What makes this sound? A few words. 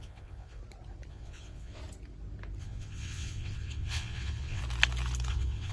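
wind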